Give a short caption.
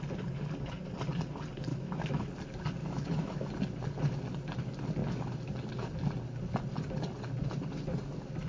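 Old washing machine running: a steady low rumble with irregular clicks and knocks over it.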